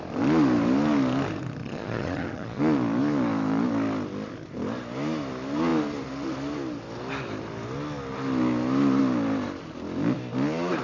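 Motocross bike engine heard from the rider's onboard camera, revving up and down again and again as the throttle is worked through muddy ruts.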